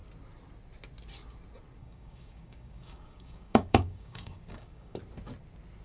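Two sharp plastic clacks about four seconds in, as rigid card holders are set down on a table stack, followed by a few lighter handling taps over a low steady room hum.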